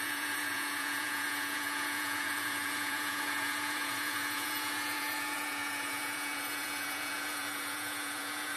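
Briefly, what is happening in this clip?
High-speed spindle of a desktop PCB drilling and milling machine running steadily while it cuts a copper-clad circuit board.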